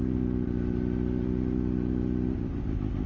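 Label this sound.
vehicle engine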